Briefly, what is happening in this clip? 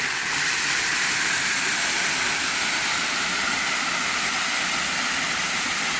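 Steady rush of a small waterfall pouring fast over rocks into a pool.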